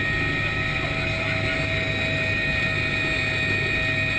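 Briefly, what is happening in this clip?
Helicopter turbine and rotor heard from inside the cabin.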